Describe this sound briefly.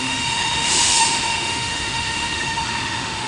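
High-speed electric train (China Railway CRH multiple unit) running into the platform, with a steady rumble and a high electric whine of several tones.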